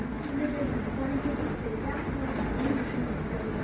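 Steady low background rumble with faint, indistinct voices in the background.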